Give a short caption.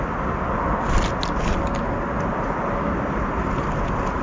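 Steady low outdoor background rumble, with a few short sharp clicks.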